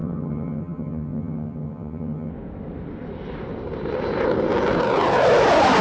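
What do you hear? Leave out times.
F-16 fighter jet flying past.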